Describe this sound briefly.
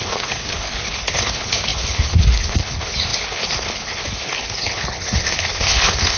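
Sausages and chicken breasts sizzling quietly on the grill of a Valiant portable charcoal barbecue, a steady faint hiss.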